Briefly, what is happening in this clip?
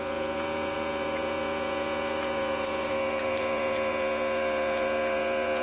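SilverCrest vacuum sealer's pump running as it draws the air out of a bag.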